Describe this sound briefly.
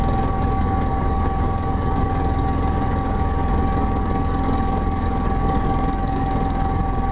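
Helicopter in flight heard from inside the cockpit: a steady, loud low drone with a constant high whine over it.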